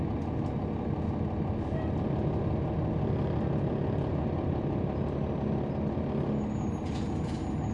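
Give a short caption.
Heard from inside a 2011 NABI 40-SFW transit bus: its Cummins ISL9 diesel engine running with a steady drone as the bus drives, driving through a ZF Ecolife six-speed automatic transmission.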